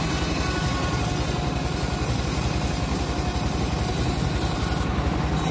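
Home-built bandsaw mill sawing through a teak log: the band blade hisses steadily through the wood over the rapid, even beat of the machine's running drive. The cutting hiss drops out for about half a second about five seconds in.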